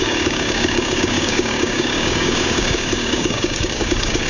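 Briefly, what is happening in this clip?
KTM 300 XC two-stroke dirt bike engine under way on trail, its pitch rising and falling as the throttle is opened and rolled off.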